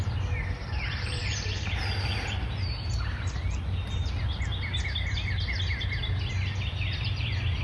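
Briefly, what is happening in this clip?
Small songbirds chirping and singing in short runs of rapid repeated high notes, again and again, over a steady low hum of background noise.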